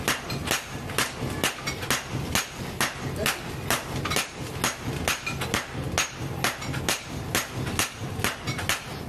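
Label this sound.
hammer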